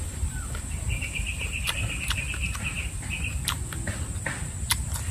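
Chewing of crunchy green mango, with scattered crisp clicks. A rapid high trill starts about a second in and runs for about two seconds, over a steady high insect hum.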